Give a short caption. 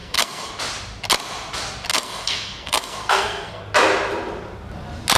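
Gas-powered blowback gel blaster (Well G55, an MP5K replica) firing single semi-automatic shots.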